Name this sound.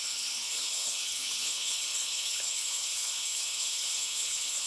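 toy drone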